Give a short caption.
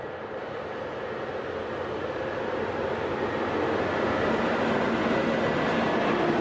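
Soviet-built M62 (class 628) diesel locomotive, with its two-stroke V12 engine, hauling a train of passenger coaches past at close range.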